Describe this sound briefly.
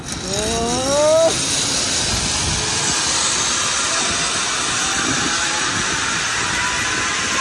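Zip-line trolley pulleys running down the steel cable: a steady rushing whir with a thin whine that slowly rises in pitch.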